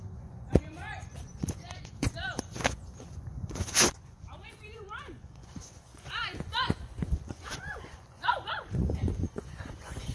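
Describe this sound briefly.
Handling noise from a phone microphone: rubbing, clicks and knocks as the phone is held and moved.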